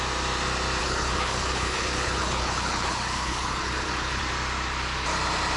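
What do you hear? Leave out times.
A small engine running steadily at a constant speed.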